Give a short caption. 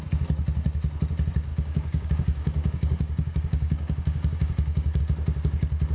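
Yamaha Sniper 150's single-cylinder four-stroke engine idling steadily through an aftermarket racing exhaust.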